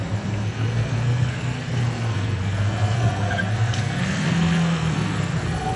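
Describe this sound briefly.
Engines of heavy-duty GMC and Ford pickup trucks running at low speed as they creep forward under load, a steady low hum that wavers slightly.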